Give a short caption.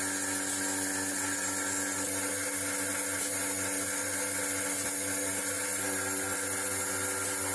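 Milking machine running: a steady, loud motor whine from its vacuum pump.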